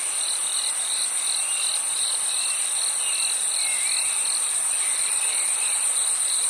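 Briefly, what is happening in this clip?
Insects calling at dusk in forest: a steady high-pitched drone with a fast pulsing trill under it, and short chirps scattered through.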